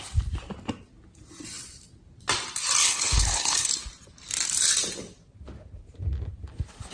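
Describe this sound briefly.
Close-up handling of slime-making materials: plastic bottles and containers picked up, tapped and shaken over a glass tray, in several bursts of crinkly rustling with small clicks in between.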